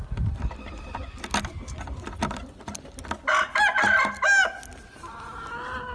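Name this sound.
rooster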